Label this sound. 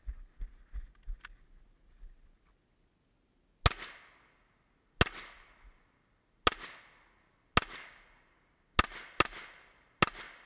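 pistol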